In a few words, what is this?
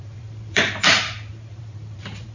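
medals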